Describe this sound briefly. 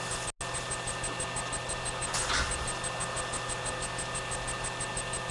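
Room tone through a webcam microphone: a steady electrical hum and hiss.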